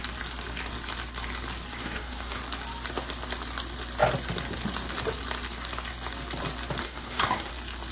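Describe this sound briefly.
Chopped onions and ground spices sizzling in hot oil in a nonstick wok, a steady frying hiss with a few sharp clicks of a spoon against the pan.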